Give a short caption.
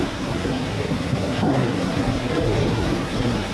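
Steady rain falling, a dense low-pitched patter.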